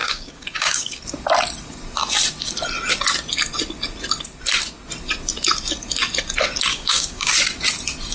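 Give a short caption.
Close-miked chewing of a soft pink-iced sprinkle doughnut.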